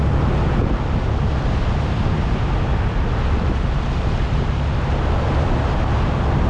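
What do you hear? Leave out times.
Fishing boat's diesel engine running steadily at sea as a low hum, under a steady rush of wind and water.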